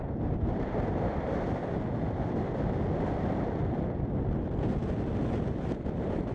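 Wind buffeting the camera's microphone: a loud, steady low rumble with no break.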